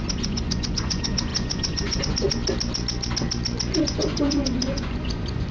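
Cockatiel chicks begging while being fed beak to beak by an adult cockatiel: a rapid, even run of high chirps, about nine a second, that dies away about three-quarters of the way through.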